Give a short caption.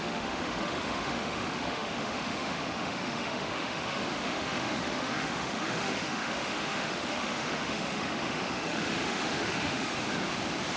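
Ocean surf crashing on large coastal rocks: a steady wash of breaking waves.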